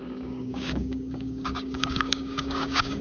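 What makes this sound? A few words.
trolling motor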